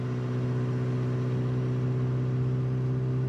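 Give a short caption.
Motorcycle engine running steadily at highway speed, with a rush of wind and road noise.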